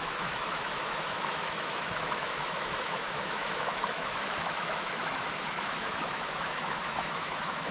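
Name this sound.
stream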